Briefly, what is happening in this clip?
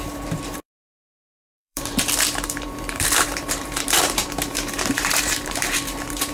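Foil trading-card pack wrappers crinkling and tearing as packs are ripped open and the cards handled, in irregular rustles and snaps over a faint steady hum.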